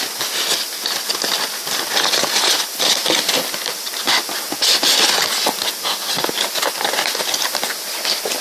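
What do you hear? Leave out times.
Origami paper being folded and creased by hand close to the microphone: irregular rustling and crinkling with many small taps and clicks.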